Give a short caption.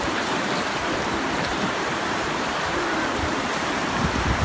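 Fast mountain river rushing over rocks in whitewater rapids, a steady hiss of running water.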